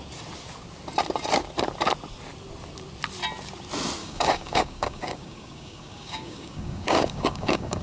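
A series of sharp clicks and knocks in irregular clusters, with a brief hiss about three and a half seconds in and the loudest knocks near the end.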